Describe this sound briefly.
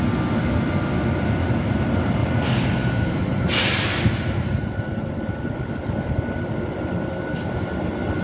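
SNCF BB 26000-series electric locomotive running light and pulling slowly away: a low rumble of wheels and motors with a steady whine from its traction equipment. A few brief hisses come through.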